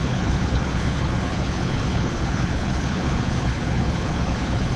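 Steady flight-deck noise of a Boeing 787-9 in flight: an even rush of air with a low rumble beneath it.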